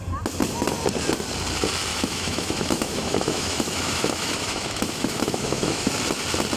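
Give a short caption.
Fireworks display.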